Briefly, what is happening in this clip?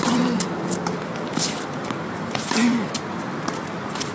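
Tennis ball struck back and forth in a baseline rally on a hard court.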